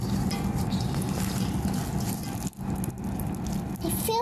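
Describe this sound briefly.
Hands kneading and squeezing sticky foam-bead slime in a metal bowl: continuous wet squishing with many small crackles and pops, over a steady low hum.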